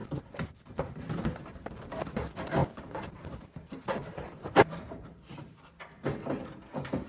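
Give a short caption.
SOUL valved bypass pipe being worked into a Porsche Boxster 986's exhaust, metal pipes and clamps knocking and scraping as it is lined up and pushed in. The clicks and clunks are irregular.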